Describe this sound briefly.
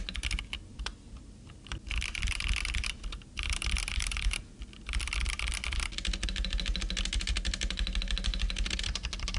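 Fast typing on a Zifriend T62 60% plastic mechanical keyboard: first on its clicky blue switches.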